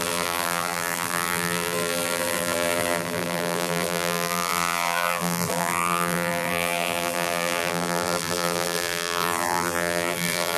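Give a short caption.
Motorcycle engines revving hard, their pitch climbing and dropping again and again as the bikes accelerate, shift and pass.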